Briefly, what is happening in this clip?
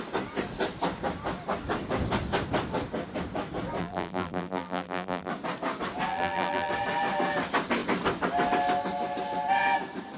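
Steam locomotive working a train, its exhaust beating in a rapid, regular rhythm.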